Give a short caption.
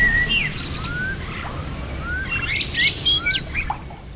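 Garden birds chirping and calling.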